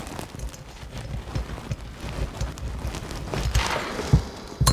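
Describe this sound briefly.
Valve springs and keepers being fitted by hand onto a golf cart engine's cylinder head.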